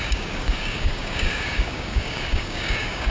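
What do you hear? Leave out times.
Mountain bike riding over a gravel dirt road, picked up by a handlebar-mounted camera.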